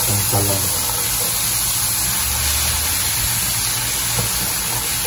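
Diced eggplant sautéing in oil in a frying pan: a steady sizzling hiss.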